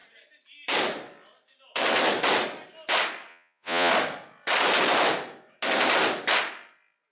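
Gunshots in an indoor shooting range: about eight loud shots, roughly one a second and one or two close together, each followed by a short echoing decay. They come too fast to all be from one bolt-action rifle.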